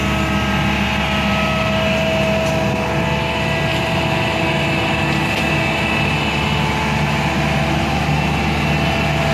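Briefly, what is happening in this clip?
Hitachi hydraulic excavator's diesel engine running steadily, with whining tones from the working hydraulics that rise and fall as the arm moves.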